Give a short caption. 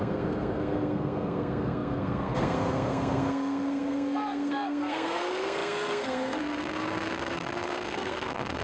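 A Whipple-supercharged 2003–04 Mustang SVT Cobra V8 accelerating hard at full throttle in highway roll races, its engine note climbing steadily in pitch and dropping back at each upshift, over several runs cut together.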